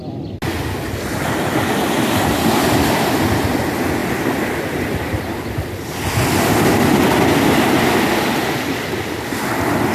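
Small Black Sea waves washing up a sandy shore, the surf swelling and drawing back in a few surges, loudest about seven seconds in. It starts suddenly just after the opening and cuts off just before the end.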